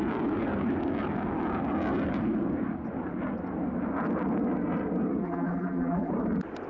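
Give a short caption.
F-15J fighter's twin Pratt & Whitney F100 turbofan engines making loud, continuous jet noise as the aircraft manoeuvres overhead.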